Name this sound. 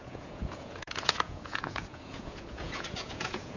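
plastic packaging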